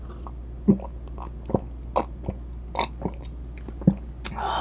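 A man gulping a drink from a glass mug: a run of separate wet swallowing clicks, about eight over three seconds. Near the end comes a louder burst of breathy noise lasting under a second.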